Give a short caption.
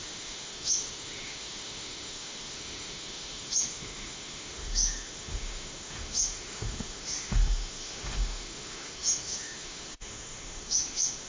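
Outdoor ambience: a steady high insect drone.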